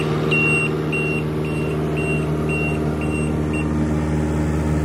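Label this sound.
skid steer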